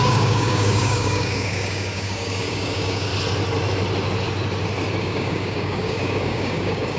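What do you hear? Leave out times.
Diesel locomotive passing close by.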